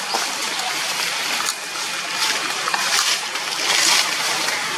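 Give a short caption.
Outdoor ambient noise: a steady rustling hiss with a few sharp clicks scattered through it.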